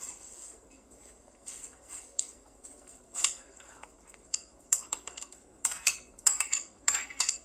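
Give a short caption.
A spoon clinking and scraping against a ceramic bowl and a cooking pot as tomato paste is scraped out into the pot, in irregular clusters of sharp clinks with short quiet gaps.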